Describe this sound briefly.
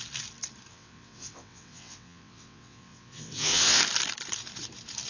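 Thin clear plastic bags of miniatures crinkling as hands dig through them.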